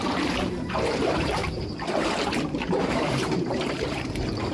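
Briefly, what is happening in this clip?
Floodwater sloshing and trickling in uneven surges.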